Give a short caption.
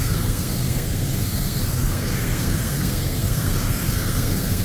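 Walcom Slim X Light 1.3 spray gun spraying varnish on air at 2.4 bar.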